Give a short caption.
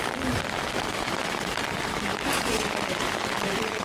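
Water spattering in a dense, steady patter of many small drops and crackles.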